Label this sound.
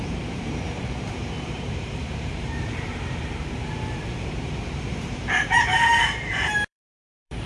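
animal call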